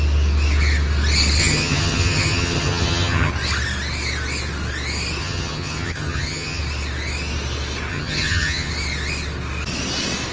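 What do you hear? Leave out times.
Kyosho Mini-Z radio-controlled cars' electric motors whining, the pitch sweeping up and down over and over as the cars accelerate and brake around the track.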